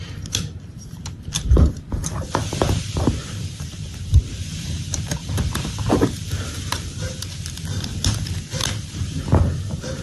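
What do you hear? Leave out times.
Plastic Lego Technic beams and pins clicking and snapping together as they are handled and fitted: scattered faint clicks, with two sharper snaps later on.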